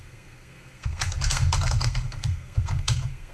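Typing on a computer keyboard: a quick run of key clicks starting about half a second in and lasting about two seconds, with a low thud under the keystrokes.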